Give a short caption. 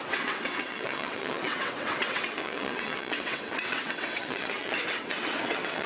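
Freight train cars (autoracks, boxcars, covered hoppers) rolling past close by: a loud, steady rumble and rattle of wheels on rail, with occasional sharp clicks.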